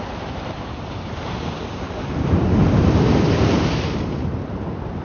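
High-tide waves breaking against a rock and concrete-block seawall. One wave builds from about a second in, crashes with spray, the loudest moment, then the roar fades back.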